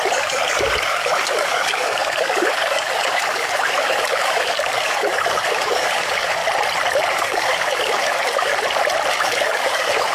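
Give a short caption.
Shallow stream running and trickling steadily.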